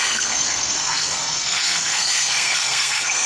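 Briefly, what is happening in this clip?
Outdoor nature ambience.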